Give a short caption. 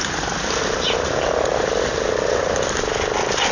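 Chorus of common frogs giving their low, soft croaking calls continuously and overlapping: the mating chorus of frogs gathered in a pond to breed. A few brief clicks stand out briefly.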